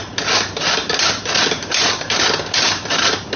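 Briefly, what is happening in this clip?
Hand-cranked metal flour sifter sifting powdered sugar.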